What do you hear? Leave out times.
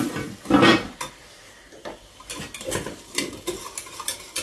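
Wire whisk beating a thick white sauce in a stainless steel saucepan, its wires ticking faintly and rapidly against the pan.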